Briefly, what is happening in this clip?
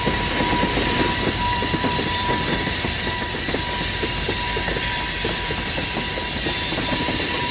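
Freight cars of a long train rolling past on a curve, with a steady rumble of steel wheels on rail.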